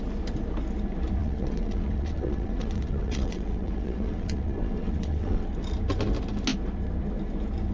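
Boat engine idling with a steady low rumble, with scattered light clicks as a jig line and its lures are handled.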